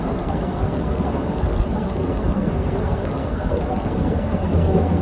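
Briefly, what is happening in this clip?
Steady road and engine noise heard from inside a moving car at highway speed: a low rumble and hum, with faint light ticks and rattles scattered through it.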